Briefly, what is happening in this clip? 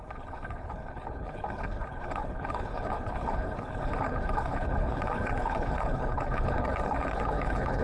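A bicycle-mounted dashcam riding along.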